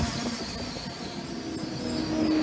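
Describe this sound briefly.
Frecciarossa ETR500 high-speed trainset running alongside a station platform: steady rolling of wheels on rail with thin, high wheel-squeal tones.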